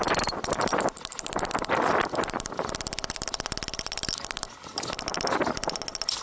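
A hammer striking a steel rod laid across a steel bar, as a fast, even run of metallic taps, many a second, with a short break about three quarters of the way through. The rod is being hammered into a curve.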